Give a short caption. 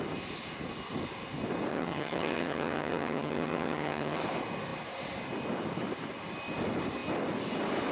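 DHC-8-402Q Dash 8 turboprop airliner's PW150A engines and six-bladed propellers droning steadily on approach, with gusts of wind buffeting the microphone.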